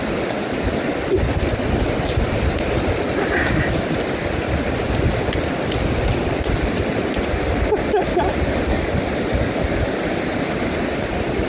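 Steady rushing noise of wind buffeting the microphone, with a short voice-like call about two-thirds of the way in and a few faint clicks.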